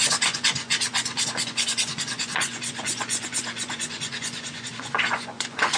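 Felt-tip marker scratching quickly back and forth on paper, coloring in, in rapid strokes several a second; a few louder scrapes and rustles near the end as the sheet is moved.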